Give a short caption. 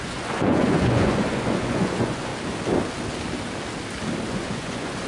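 Steady rain with thunder.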